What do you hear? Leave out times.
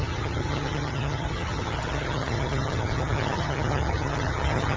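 Strong tornado winds buffeting the microphone.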